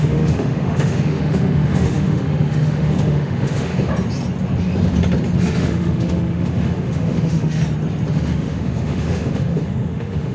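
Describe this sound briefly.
Inside a moving city bus: its engine running with a steady drone that shifts up and down in pitch as it accelerates and changes gear, with scattered clicks and knocks from the rattling cabin.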